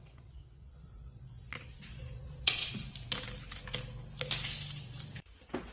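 Used AA batteries being picked up and set down on a rubber mat: a handful of light clicks and knocks, the sharpest about two and a half seconds in. Under them is a steady hiss that cuts off abruptly about five seconds in.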